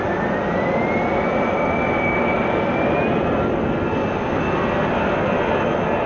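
Airbus A320-214's CFM56-5B turbofan engines spooling up for takeoff. A whine rises in pitch over a steady jet rush and levels off about three seconds in.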